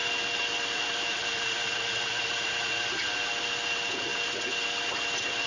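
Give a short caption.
Metal lathe running under power while a tailstock drill bit cuts into the spinning workpiece, a steady motor-and-gear whine.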